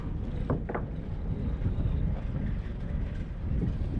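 Fishing boat's engine running steadily with a low rumble, with two short squeaks about a second in.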